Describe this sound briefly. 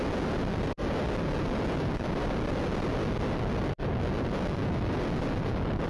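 Hurricane-force wind and driving rain blasting the microphone.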